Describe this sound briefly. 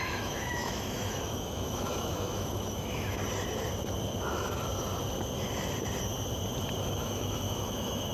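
Steady high-pitched insect chorus of tropical rainforest, an unbroken whine with overtones.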